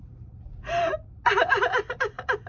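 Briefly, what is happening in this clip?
A woman laughing hard in two bouts.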